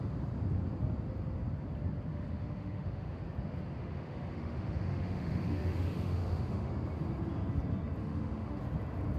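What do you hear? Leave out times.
Road traffic beside the pavement: a steady hum of cars.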